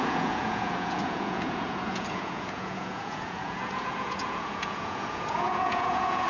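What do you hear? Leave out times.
Emergency sirens of a fire truck and an ambulance, wailing in slow rising and falling glides over traffic noise.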